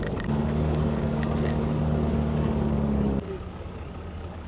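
4x4 jeep engine running steadily, heard from aboard while it drives over a rough gravel riverbed, with a few rattles in the first two seconds. About three and a half seconds in, the sound cuts abruptly to a quieter engine drone.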